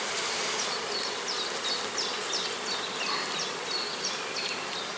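Honeybees buzzing steadily around an opened hive during a frame inspection, with a series of short high chirps sounding over the hum.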